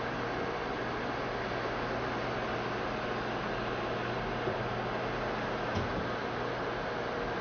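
Tschudin HTG 310 cylindrical grinder running unloaded: a steady low hum under an even hiss, with a couple of faint clicks in the second half.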